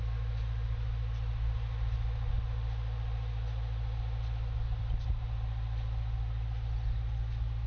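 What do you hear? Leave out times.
Distant John Deere four-cylinder turbodiesel engine running steadily under load, driving a 1200 gpm irrigation pump that feeds a center pivot at 40 to 45 psi. A constant deep hum with a few steady tones above it.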